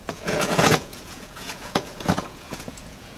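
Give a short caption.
Hands handling things on a workbench mat: several short rubbing scrapes.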